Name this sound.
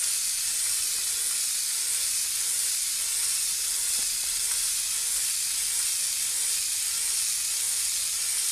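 toy motor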